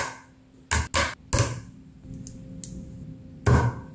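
5 mm rod magnets and 10 mm steel balls snapping together with sharp metallic clicks. There are two quick snaps at the start, three more within the next second and a half, a few faint ticks, then a loud snap near the end.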